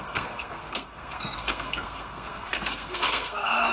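Ambulance stretcher being loaded: scattered sharp clicks and knocks over a steady low vehicle hum, with voices starting near the end.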